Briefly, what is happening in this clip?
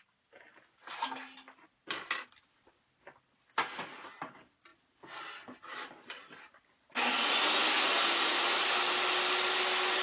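Scattered clicks and knocks of handling.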